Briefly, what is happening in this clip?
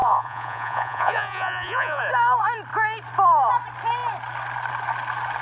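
Several voices shouting and exclaiming excitedly in sweeping pitches, over a steady rushing noise.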